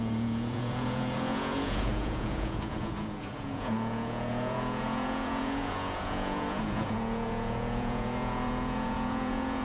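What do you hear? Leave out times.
Race car engine heard from inside the cockpit, pulling hard up through the gears with the revs climbing and stepping at each shift.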